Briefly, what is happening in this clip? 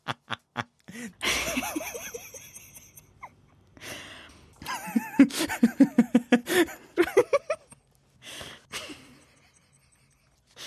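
Human laughter in repeated bursts, each a quick run of ha-ha pulses, with short pauses between bursts.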